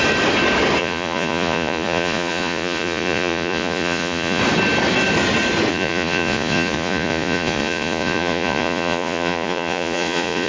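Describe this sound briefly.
Freight train cars rolling past close by: a steady loud rumble of steel wheels on rail, with a thin, steady high-pitched squeal over it.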